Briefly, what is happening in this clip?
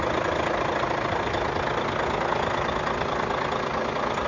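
Volvo FH500 tractor unit's 13-litre straight-six diesel engine idling steadily.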